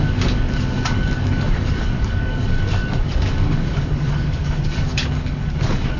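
Steady low cabin hum inside a parked Boeing 737-800, with scattered clicks and knocks as passengers deboard down the aisle. A thin high tone in the hum fades out about two and a half seconds in.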